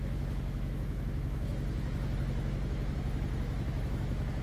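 A steady, loud, low mechanical drone that stays unchanged throughout.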